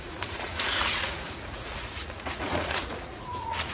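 A large cloth photography backdrop rustling and swishing as it is handled and folded, with a louder swish about a second in.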